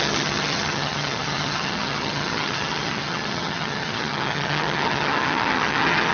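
Street traffic noise: a steady hiss of car tyres on a wet road, swelling as a car passes close near the end.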